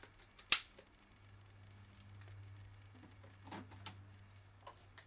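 Plastic parts of a Capresso Coffee a la Carte coffee maker being handled and set in place: a series of sharp clicks and knocks, the loudest about half a second in, over a low steady hum.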